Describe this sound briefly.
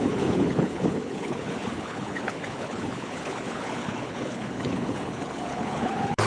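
Jet ski engines over wind buffeting the microphone and water noise.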